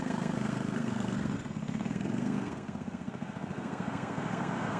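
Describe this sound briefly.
Japanese level-crossing warning bell ringing with a fast, even repeat.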